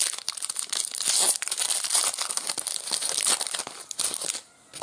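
Foil wrapper of an Upper Deck Hulk trading-card pack crinkling and tearing as it is pulled open by hand, a dense run of crackles that drops away about four and a half seconds in.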